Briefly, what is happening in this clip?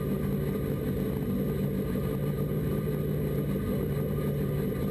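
Race truck engine running loud and continuously at speed, its pitch holding nearly steady with only slight rises and falls.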